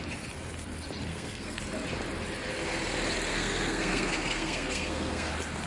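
Street traffic: a vehicle passes, its noise swelling and fading around the middle, over a steady low rumble.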